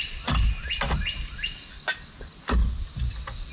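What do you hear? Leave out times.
Birds chirping on and off, over irregular knocks, clunks and low thumps from work on the wooden wall framing.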